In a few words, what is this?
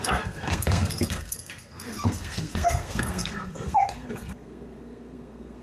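dog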